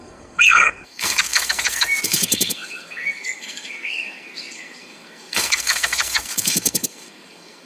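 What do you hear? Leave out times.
Bird calls: a sharp squeak.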